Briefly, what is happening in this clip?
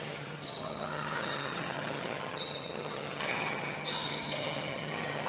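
Badminton hall sounds with plenty of echo: shoes squeaking on the court floor in short, high chirps, a few sharp racket hits on the shuttlecock, and indistinct voices in the background.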